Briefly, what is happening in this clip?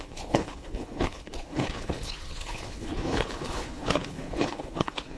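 Close-up crunching and chewing of refrozen shaved ice in the mouth: crisp crunches one after another.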